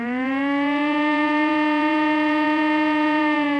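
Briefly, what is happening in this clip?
Air-raid siren wailing.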